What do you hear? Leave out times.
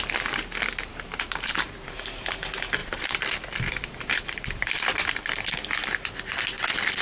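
Plastic blind-bag packet being handled, torn open and crinkled by hand.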